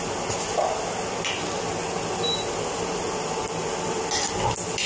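Sliced onions and ginger frying in coconut oil in a pan, with a faint steady sizzle. Near the end a metal spoon clinks and scrapes against the pan several times as stirring starts.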